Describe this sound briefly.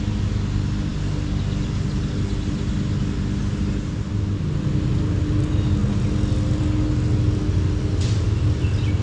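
A steady low engine hum with a constant pitch.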